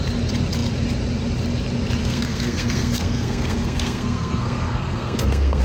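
Leaves rustling with small scattered clicks as a hand moves through strawberry plants, over a steady low outdoor hum. Near the end, wind buffets the microphone with a deep rumble.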